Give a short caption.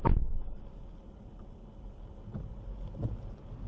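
Low, steady rumble of a car's cabin, with a few dull knocks.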